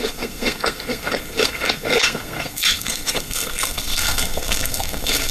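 Close-miked crunching and chewing: a person bites into and chews crisp food, with many short sharp crunches.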